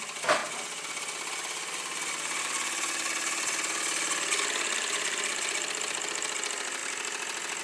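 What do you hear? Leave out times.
Markie 1-inch scale model steam traction engine running fast under steam: a steady, rapid mechanical clatter from its cylinder and motion work, with a constant hiss.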